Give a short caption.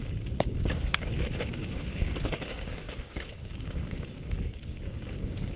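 Mountain bike riding fast down a dirt forest trail: tyres rumbling over the ground, wind buffeting the action camera's microphone, and scattered knocks and rattles as the bike hits bumps and roots.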